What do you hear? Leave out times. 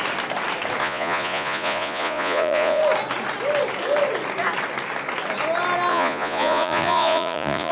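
A crowd applauding with steady clapping, with voices calling out over it at times.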